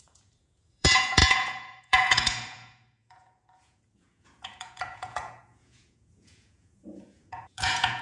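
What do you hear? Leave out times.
Hard-candy lollipops dropped into a tray, each landing with a clattering clink that rings briefly.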